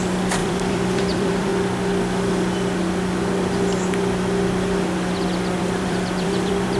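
A steady low hum with one higher overtone, from trains at the station, with a few sharp clicks near the start and faint short high chirps later.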